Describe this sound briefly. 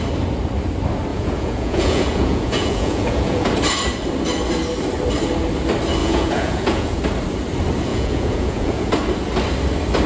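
Merseyrail electric multiple unit running into an underground station platform: a steady low rumble.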